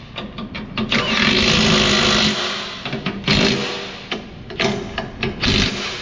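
Impact wrench running bolts in: one run of about a second and a half, then short sharp bursts near the end as bolts are snugged down.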